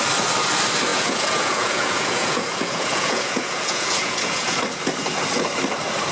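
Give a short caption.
A passenger train passing close by.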